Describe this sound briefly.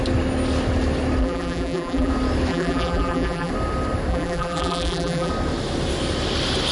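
Concrete mixer truck reversing.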